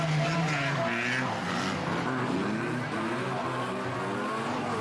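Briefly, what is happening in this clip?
Several banger racing cars' engines revving up and down as they circle the track, the pitch rising and falling over and over.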